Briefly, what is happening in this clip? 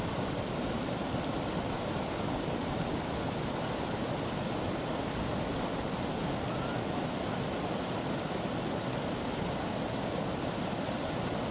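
Stream water rushing steadily down a sloping rock slab in a small cascade, a loud, even roar of white water.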